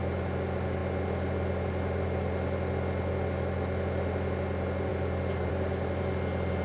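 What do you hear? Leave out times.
Bobcat compact track loader's diesel engine running steadily, driving the hydraulics of a CPT push system during a cone push.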